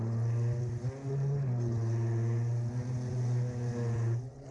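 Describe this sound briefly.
Remote-control fishing boat's motor running hard on the water, its pitch rising and falling as the throttle changes, with water spraying off the hull.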